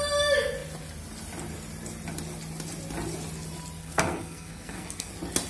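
Wooden spoon stirring rice flour into hot water in a metal kadai: wet stirring and scraping in the pan, with a couple of sharp knocks of the spoon against the pan about three and a half and five seconds in. A short high-pitched call, like a child's voice or a cat, sounds at the start and again near the end.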